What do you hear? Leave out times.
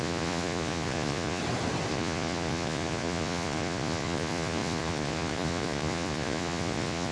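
Fast-flowing mountain river rushing over rocks, a steady, unbroken loud noise of turbulent water.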